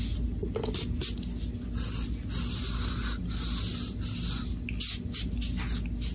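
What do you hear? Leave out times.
HB graphite pencil scratching on paper in a series of short sketching strokes, retracing a circle's outline, over a steady low hum.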